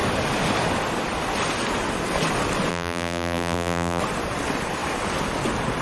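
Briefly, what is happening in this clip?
Small waves washing up a sandy beach and drawing back.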